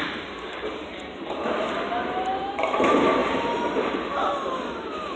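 A bowling ball thuds onto the lane and rolls away, then crashes into the pins about three seconds later.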